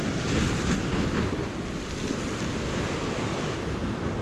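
Ocean surf breaking and washing over rocks, with wind buffeting the microphone: a steady rushing noise, a little louder about a second in.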